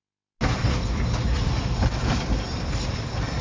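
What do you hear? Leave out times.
Tram running along its track, heard on board at the front: a steady low rumble of wheels on rail with a few faint knocks.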